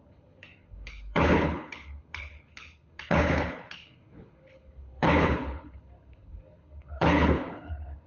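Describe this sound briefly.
Steel chain of a manual chain hoist clinking and rattling as it is hauled.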